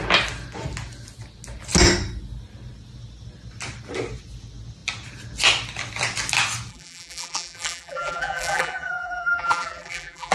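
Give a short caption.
A deck of tarot cards being shuffled by hand: a series of crisp card snaps and riffles.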